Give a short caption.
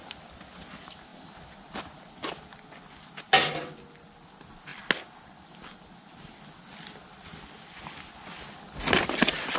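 Campfire burning quietly, with scattered sharp pops and knocks.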